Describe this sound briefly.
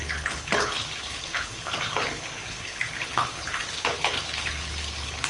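Long bean pakoras deep-frying in hot oil: a steady sizzle with irregular pops and crackles. A spatula scrapes and knocks against the pan now and then as the fritters are turned.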